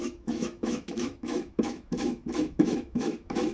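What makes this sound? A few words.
scrubbing brush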